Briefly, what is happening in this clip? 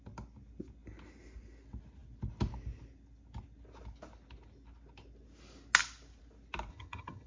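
Phillips screwdriver working screws out of the plastic housing of an 80 Series Land Cruiser climate control unit: irregular light clicks and ticks of metal on plastic, with a few sharper clacks spread through.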